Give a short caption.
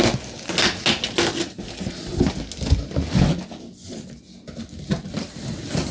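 Thin packing wrap and cardboard box being handled while a couch cushion is unpacked: irregular rustling and crinkling with scrapes and a few louder knocks.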